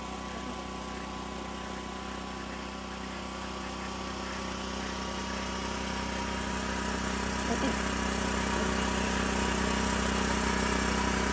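Engine-driven generator running with a steady hum, growing louder over the second half.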